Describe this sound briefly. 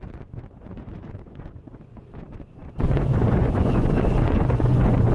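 CF Moto 650MT's parallel-twin engine running while the bike is ridden, with wind on the onboard microphone and road noise.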